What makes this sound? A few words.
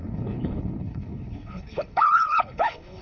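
dog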